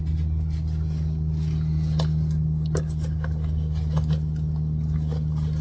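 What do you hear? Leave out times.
Hands working a rubber steering-rack bellows boot into place, making scattered light clicks and rubs, over a steady low hum.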